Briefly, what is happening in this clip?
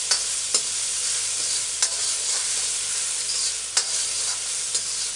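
Chopped tomatoes and onions sizzling in hot oil in an iron kadhai, stirred with a steel ladle that clicks and scrapes against the pan now and then.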